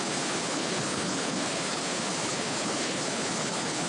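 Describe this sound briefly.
Heavy thunderstorm rain pouring steadily, an even hiss.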